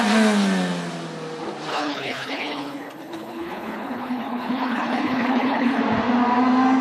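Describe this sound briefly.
Sports-prototype race car engine revving hard and dropping back again and again as the car accelerates and brakes through a cone slalom, its pitch repeatedly climbing and falling with the gear changes.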